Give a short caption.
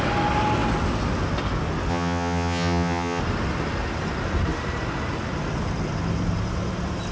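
Petrol pump dispensing fuel into a car's tank.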